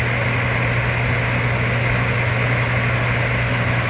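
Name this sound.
fan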